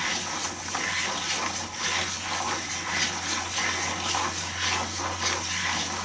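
Wooden cycloid drawing machine cranked by hand: its gears and turntable turning and the pen rubbing over the paper, a steady scratchy rustle with a low hum underneath.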